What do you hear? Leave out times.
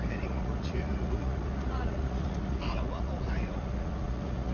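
Steady low drone of a semi truck's engine and road noise heard inside the cab while driving.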